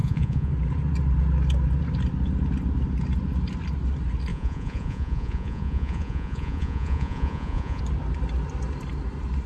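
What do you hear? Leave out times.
Chewing and biting of chicken nuggets, with small scattered clicks from plastic forks and trays, over a steady low rumble inside a car cabin.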